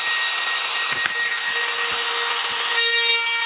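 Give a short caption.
Makita cordless brushless compact router running at full speed with a steady high whine.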